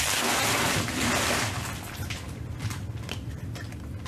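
Plastic trading-card pack wrapper crinkling, dying away over the first second or two, then faint taps and slides of trading cards being handled and squared into a stack.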